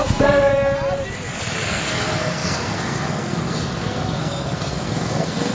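Men chanting "Hussain" in a rhythmic mourning chant that breaks off about a second in. After that, only steady street noise with traffic remains.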